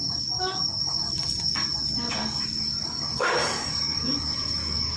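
A steady high-pitched whine over a low hum, with one sharp knock about three and a half seconds in.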